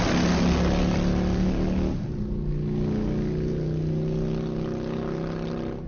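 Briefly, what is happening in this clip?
A vehicle engine revving and running hard, its pitch shifting in steps.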